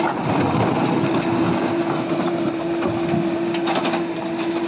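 JCB 3DX backhoe loader's diesel engine running under load with a steady whine, as the backhoe arm comes down and the bucket digs into wet, stony soil. Several sharp knocks of bucket and stones are heard through it.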